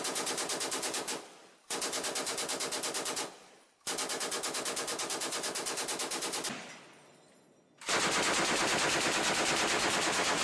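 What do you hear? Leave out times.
Belt-fed machine gun firing long bursts of automatic fire.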